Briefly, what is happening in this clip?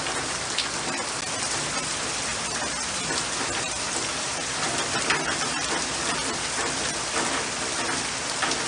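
Steady rain falling, drops splashing into puddles on pavement and onto leaves.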